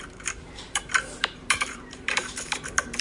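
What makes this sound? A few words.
clicks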